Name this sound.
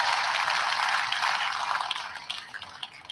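applause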